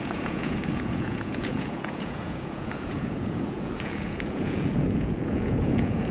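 Wind rushing over the microphone and tyres rolling over the ground as a Husqvarna Hard Cross HC7 e-mountain bike is ridden, with scattered small clicks; the electric drive itself is hardly heard.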